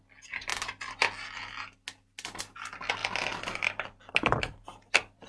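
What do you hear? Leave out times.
Latex modelling balloon being twisted and worked in the hands: irregular spurts of rubbing and creaking of the rubber, with short pauses, as small bubbles are twisted off.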